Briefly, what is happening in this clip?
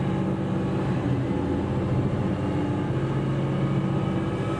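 KiHa 127 series diesel railcar heard from inside the cabin, its diesel engine running under power as the train gathers speed.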